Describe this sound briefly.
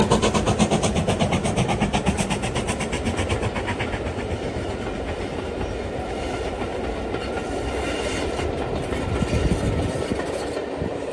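Steam train passing: the locomotive's rapid, even beat and the clatter of its carriages on the rails.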